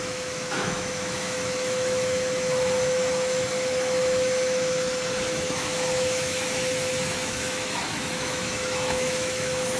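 An electric motor blowing air runs steadily: a constant hum over a rush of air.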